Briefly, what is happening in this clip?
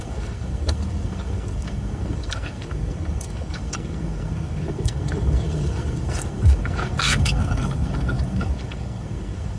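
A person biting into and chewing a breaded boneless chicken wing, with faint mouth sounds and scattered soft clicks.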